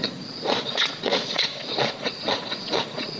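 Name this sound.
chewing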